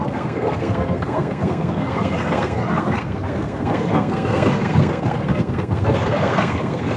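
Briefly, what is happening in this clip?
Motorcycle engine running steadily at cruising speed, mixed with wind rush on the microphone, heard from the rider's seat.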